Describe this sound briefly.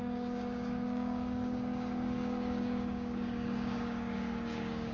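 Moki radial engine of a giant-scale RC F4U Corsair running steadily in flight.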